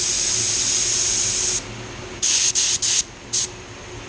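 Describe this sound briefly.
Mini jet touch-up spray gun hissing as it lays a control coat of silver basecoat at lowered air pressure.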